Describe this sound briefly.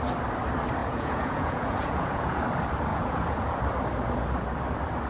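Steady outdoor background noise: a low, even rumble with a few faint soft knocks.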